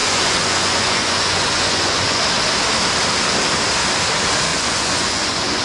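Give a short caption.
Mountain stream rushing over boulders and small cascades: a steady, unbroken wash of water.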